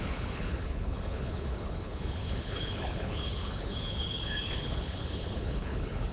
Zuidwal, Den Haag, Nederland - Creaking Escalator
It's a creaking escalator... as you can hear. Binaural recording made in the Parking Grote Markt.
Den Haag, Netherlands